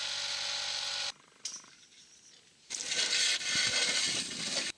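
A small garden tractor engine running steadily, cut off suddenly about a second in. From about three seconds in comes a loud, rough scraping rasp with uneven knocks, lasting about two seconds, as the rusty belt pulley of the dumper's long-idle single-cylinder Petter diesel is turned by hand.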